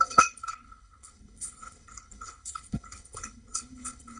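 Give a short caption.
Small metal alcohol stove being handled.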